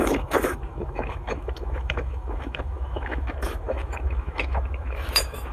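A person biting and chewing food, with irregular crunches and small clicks, the strongest near the start and about five and a half seconds in. A steady low hum runs underneath.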